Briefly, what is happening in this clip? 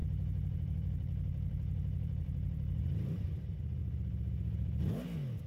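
Aprilia Tuono V4 Factory's V4 engine through its stock Euro 5 exhaust, running steadily at low revs.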